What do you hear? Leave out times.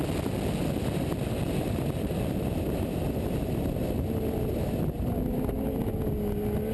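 Porsche 991 Carrera GTS at speed with its flat-six engine running under heavy wind rush on the outside-mounted camera.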